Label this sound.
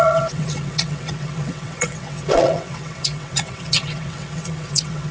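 eating utensils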